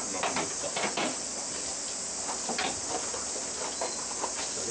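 Cicadas shrilling, a steady high buzz, with a few light knocks of things handled on a table.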